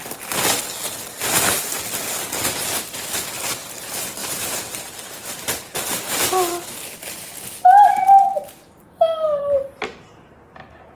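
Wrapping paper crinkling and tearing as a parcel is unwrapped by hand, for about eight seconds. Near the end a child gives two short, loud vocal sounds, the second falling in pitch, followed by a single sharp click.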